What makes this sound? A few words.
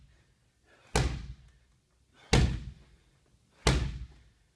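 medicine ball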